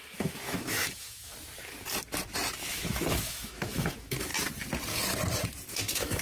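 Box cutter slicing through the packing tape along a cardboard box's seams, in a run of short, irregular scrapes and rips.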